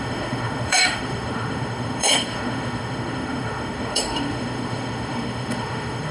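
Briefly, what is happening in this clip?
Metal fork clinking against a ceramic plate while eating.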